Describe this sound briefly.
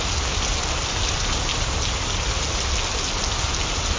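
Steady rain falling, an even rushing patter with a low rumble under it, from a rain ambience track. A few sharp faint clicks stand out here and there.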